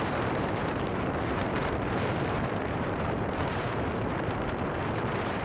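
Wind buffeting the camera's microphone: a steady, loud rush of noise.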